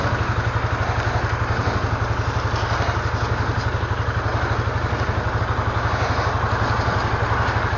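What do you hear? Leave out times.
Yamaha Majesty maxi scooter engine idling with a steady low rumble.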